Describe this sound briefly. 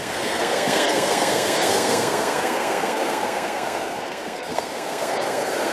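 Surf breaking on a sandy shore.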